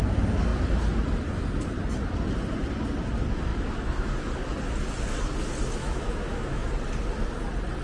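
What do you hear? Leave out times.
City street traffic.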